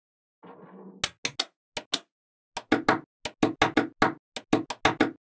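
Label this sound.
tapping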